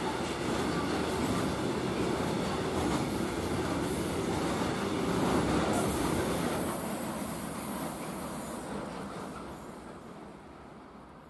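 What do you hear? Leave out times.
Freight train wagons rolling past.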